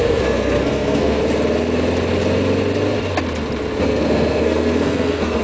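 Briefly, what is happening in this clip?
Classic car's engine heard from inside the cabin, driven hard uphill: it runs loudly under load, its pitch stepping up and down several times as it is worked through the gears.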